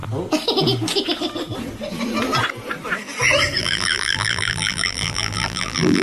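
A person laughing hard in quick, repeated bursts. The laugh changes to a different, higher-sounding one about three and a half seconds in.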